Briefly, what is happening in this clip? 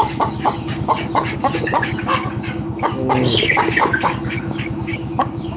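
Chickens clucking.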